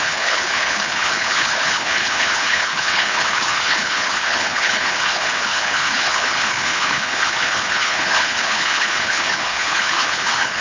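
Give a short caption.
Big-cubic-inch small-block Ford Windsor V8 running steadily at idle on an engine dyno, an even noise that holds without any rise or fall in speed.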